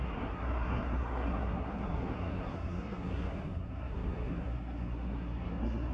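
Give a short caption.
Jet engine noise from a Boeing 737 MAX 8 climbing away after takeoff: a steady, loud rumble with a deep low end.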